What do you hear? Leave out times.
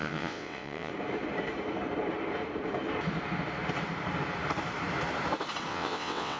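A long freight train of container flatcars rolling past: a steady rumble of wheels on rail with a rhythmic clickety-clack over the rail joints.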